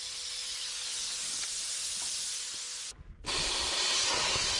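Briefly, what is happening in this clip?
Hypertherm handheld plasma cutter slicing through the steel trailer tongue: a steady, loud hiss of arc and air.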